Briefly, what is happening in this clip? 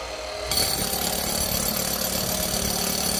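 Milwaukee K750S hammer drill with a masonry bit, drilling into a concrete block under load.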